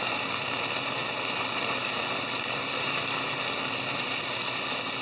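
Hijiki, vegetables and fried tofu simmering in a frying pan: a steady hiss of bubbling liquid, with one faint tick about two seconds in.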